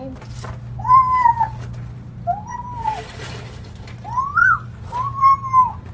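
A toddler's voice: four short, high-pitched calls that rise and fall, about a second, two and a half, four and a half and five seconds in. A brief hiss sounds about three seconds in.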